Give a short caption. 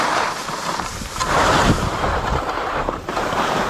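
Wind rushing over the camera microphone on a downhill ski run, with skis scraping over the packed piste snow.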